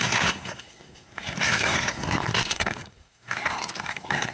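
Loose, brittle shale crunching and clinking in short uneven spells, with a brief hush about three seconds in.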